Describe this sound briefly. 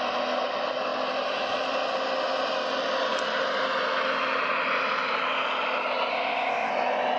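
Whine of a model RC excavator's electric motors and hydraulic pump working, the pitch gliding up and down as the machine moves.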